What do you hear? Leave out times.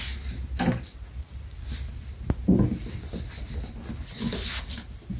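Two kittens scampering and tussling on a tiled floor: scattered soft scuffs and light thumps.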